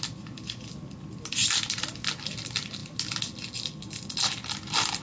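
Plastic wrapper of a hockey card pack being torn open by hand and crinkled, in a series of short rips, the loudest about a third of the way in and others near the end.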